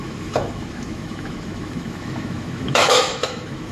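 Aluminium pot lid handled over a pan of simmering sambar, with a faint click about half a second in and a loud metallic clatter about three seconds in as the lid is set down, over a steady low background hiss.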